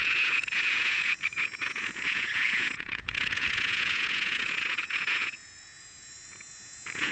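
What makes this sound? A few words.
wind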